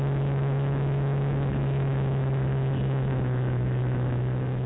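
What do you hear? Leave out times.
Electric motor and propeller of an Easy Glider Pro model glider running at a steady pitch, heard from on board the plane.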